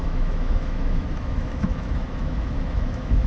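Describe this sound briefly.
Steady low rumble of a car moving slowly along a road.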